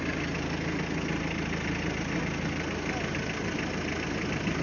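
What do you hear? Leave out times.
Small fishing boat's engine idling steadily.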